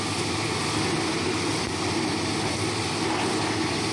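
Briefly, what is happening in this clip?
Tata Hitachi 370 excavator's diesel engine running steadily under working load.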